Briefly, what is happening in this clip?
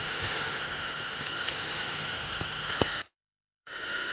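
Steady hiss with a few faint, steady high tones running through it and a couple of faint ticks.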